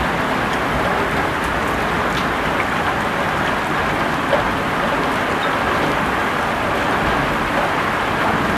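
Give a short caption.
Heavy rain falling steadily during a thunderstorm, with thunder rumbling.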